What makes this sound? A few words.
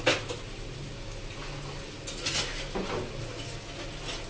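frying pan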